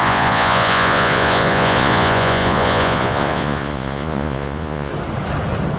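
An airplane's engine noise as it flies past, loud at first and then fading off about three and a half seconds in.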